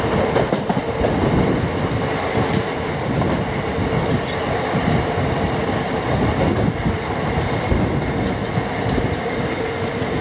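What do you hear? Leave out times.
Andaman Express passenger train running at speed, its wheels clattering over the rails with a steady tone running through the rumble.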